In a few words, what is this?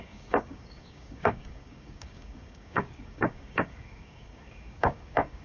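knife chopping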